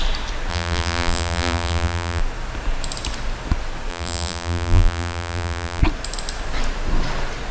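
Computer mouse clicking a number of times at irregular intervals, some clicks in quick pairs, over a faint steady low hum.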